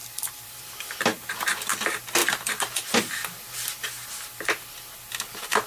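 Light, irregular clicks and taps of a small plastic RC servo being handled and set against a fiberglass wing panel while it is fitted into its cutout.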